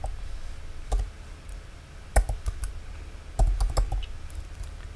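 Computer keyboard typing: short clicking keystrokes scattered with pauses between them, a few bunched together near the end.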